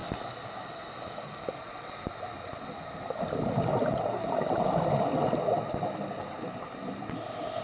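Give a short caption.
Scuba diver breathing through a regulator underwater.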